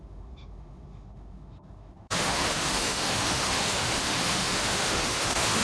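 Heavy rain pouring down: a loud, steady hiss that begins abruptly about two seconds in. Before it there is only a quiet outdoor background.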